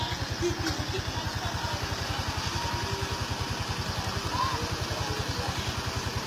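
A small engine idling steadily, a rapid, even low throb with no change in speed. Faint short chirps sound above it now and then.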